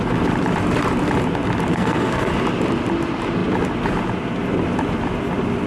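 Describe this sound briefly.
Car engine and road noise heard from inside the cabin while driving in slow city traffic, with frequent small clicks and rattles.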